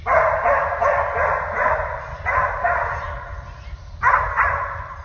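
Deer-hunting dogs baying: a long run of drawn-out bays, then two shorter bays near the end, the cry of hounds on a deer's trail.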